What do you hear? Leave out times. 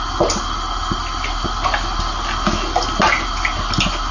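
Kitchen handling sounds as tomato purée goes into a saucepan on the stove: scattered light taps and knocks of a container and utensils.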